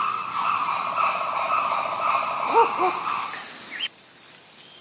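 Dusk wildlife ambience: a steady insect chorus, with a bird giving a short two-note hooting call a little under three seconds in. The chorus cuts off about four seconds in, leaving a faint hiss with thin high-pitched tones.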